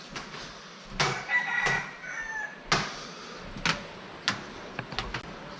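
A rooster crowing, held for about a second starting around one and a half seconds in, with several sharp knocks scattered through.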